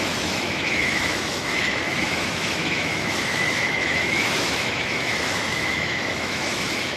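Steady rushing noise of flowing river water and wind on the microphone, with a faint wavering high whine over it.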